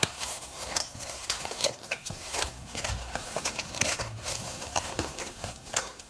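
Rustling and crinkling of a small organizer pouch being handled and turned over, with many light clicks scattered throughout.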